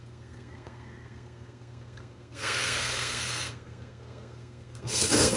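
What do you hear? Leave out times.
Slurping pancit canton noodles off a fork.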